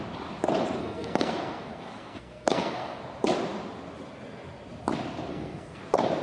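A padel rally: the ball is struck by rackets and bounces, giving about seven sharp pops at uneven intervals of roughly a second, each ringing briefly in a reverberant hall.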